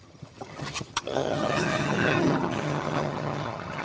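Sectional garage door pushed up by hand: two sharp clicks about a second in, then a rumbling roll up its tracks that swells and slowly fades.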